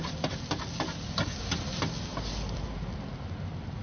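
Metal spatula clacking and scraping against a large steel griddle pan while fried noodles sizzle, as a portion of noodles and egg is scooped up. The sharp clacks come several times a second in the first two seconds, then the sizzle thins. A steady low hum runs underneath.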